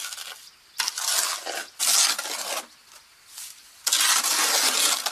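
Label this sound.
clinking objects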